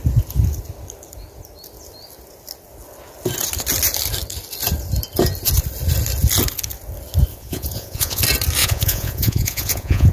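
A few dull handling knocks, then from about three seconds in, dry leaf litter and twigs crackle and rustle irregularly as a rusted metal rake head is tugged and dragged out from under a fallen log. The loudest rustle comes near the end.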